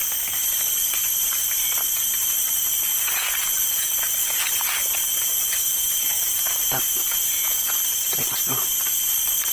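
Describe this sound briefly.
Steady, high-pitched chorus of insects, with a few soft rustles and taps close by.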